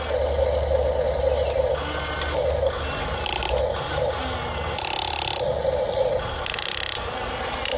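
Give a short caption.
Huina RC excavator's small electric gear motors whirring and grinding in short spells as the boom and bucket move, broken by several brief, louder rasping bursts.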